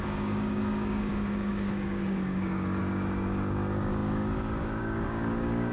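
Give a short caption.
Yamaha MT-15 V2's single-cylinder engine running under way.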